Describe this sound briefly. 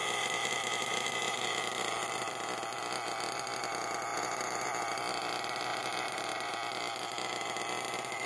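Small nitro (glow-fuel) RC engine fitted with a tuned exhaust pipe, idling steadily with a high buzzing note.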